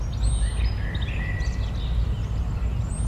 Berlin, Friedhof Lilienthalstr. - Easter morning cemetery ambience
Easter morning cemetery atmosphere on Friedhof Lilienthalstr., Berlin. Crows, ravens, tits and finches and a lot of other birds, church bells, people, dogs, aircraft and some strange clicks and pops, probably because the microphones are just lying around with not much care taken, moved by a gentle wind
(Tascma DR-100 MKIII, Primo EM272)
Deutschland, 18 April